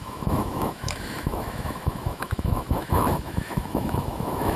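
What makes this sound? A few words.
fishing reel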